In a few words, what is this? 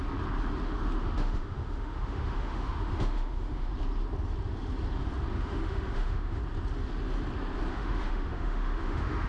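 bicycle ride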